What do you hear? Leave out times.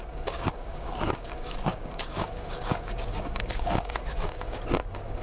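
Hard freezer frost being bitten and chewed.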